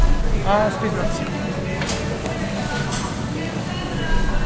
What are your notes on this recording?
Ambiente grabado en tiendas la vaquita de la castellana. Sonido tónico: música, voces, Señal sonora: paquetes, pasos, bolsas, viento, sonido de máquina lectora de precios. Equipo: Luis Miguel Cartagena Blandón, María Alejandra Flórez Espinosa, Maria Alejandra Giraldo Pareja, Santiago Madera Villegas, Mariantonia Mejía Restrepo.